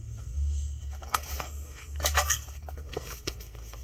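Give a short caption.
Scattered light clicks and taps of paper and small craft pieces being handled and shifted on a work surface.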